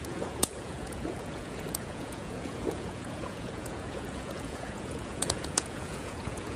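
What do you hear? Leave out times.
A creek rushing steadily, with scattered sharp snaps and pops from dry twigs crackling in a small campfire and being broken by hand.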